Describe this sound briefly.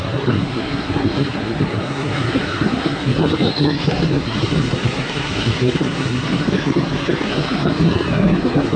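Road noise from riding on a scooter through traffic: a steady engine and wind rush with brief horn toots.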